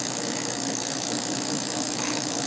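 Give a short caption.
Milling machine running an end mill through a metal bar, a steady motor hum under a high-pitched cutting hiss.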